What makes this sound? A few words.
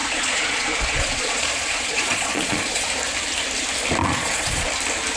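hiss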